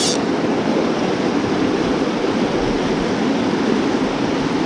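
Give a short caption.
Shallow mountain river rushing steadily over rocks through riffles.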